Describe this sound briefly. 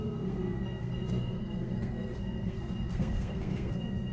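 GTL8 tram running on its rails, heard from on board.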